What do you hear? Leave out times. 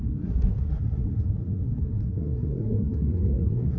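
Steady low cabin rumble of an Airbus A330-343's Rolls-Royce Trent 700 engines and airflow, heard from inside the passenger cabin during landing.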